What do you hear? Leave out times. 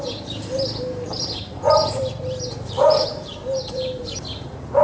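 Backyard ambience: small birds chirping.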